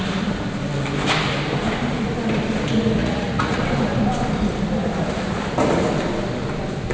Volastra, church - french lunch
(binaural) recorded in a church. voices of a large group of French tourists having their lunch in front of the church.
Volastra SP, Italy, 5 September 2014